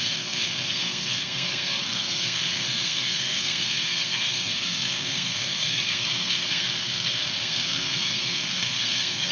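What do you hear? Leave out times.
High-speed dental handpiece whining as its bur cuts out an amalgam filling.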